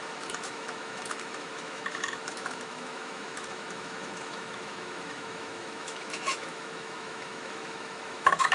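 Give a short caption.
Scattered small metallic clicks and clinks of a screwdriver, a wrench and steel bolts and nuts being handled and tightened.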